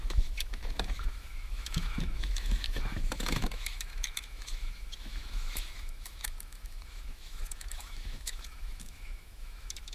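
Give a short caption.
Kayak fishing sounds played back fast: a jumble of quick clicks and rattles from hands working a small reel and gear, over water sloshing against the hull and a steady low rumble.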